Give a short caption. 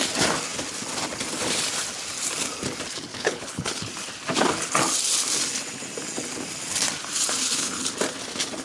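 Irregular crunching and crackling of loose trail ground being crushed, with scattered short crunches throughout.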